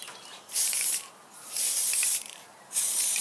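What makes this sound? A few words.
aerosol spray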